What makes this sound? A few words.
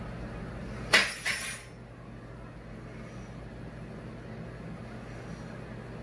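background hum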